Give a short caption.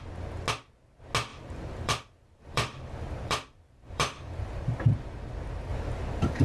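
Hammer tapping on metal parts of a chainsaw during teardown.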